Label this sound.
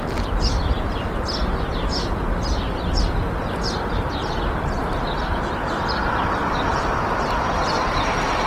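birds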